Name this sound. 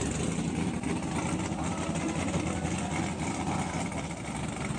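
race car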